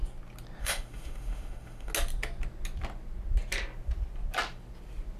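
Plastic push pins of an Intel stock CPU cooler clicking as they are pressed down and lock into the motherboard: a few sharp clicks, four of them loudest, spread over several seconds.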